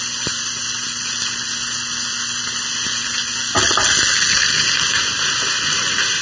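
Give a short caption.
Bratwurst sizzling in a hot cast-iron skillet.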